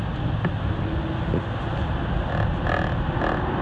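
TTC Line 2 subway train running through a tunnel, heard from inside the car: a steady rumble of wheels on rail. A sharp click comes a little after half a second in, and a few brief higher tones sound past the middle.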